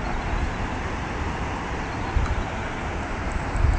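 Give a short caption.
Steady hum of distant road traffic.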